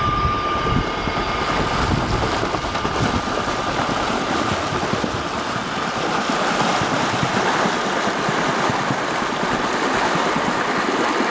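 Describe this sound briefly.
Yardmaster effluent stirrer running, its electric motor giving a steady high whine over the rushing and churning of the slurry it is stirring in the tank.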